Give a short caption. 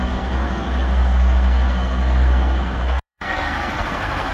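A Northern Class 150 diesel multiple unit's underfloor Cummins diesel engines running at a station platform.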